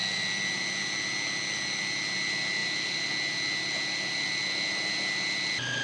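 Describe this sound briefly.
Electric food processor motor running, puréeing a mixture of mashed tofu, raw egg, carrot and spring onion.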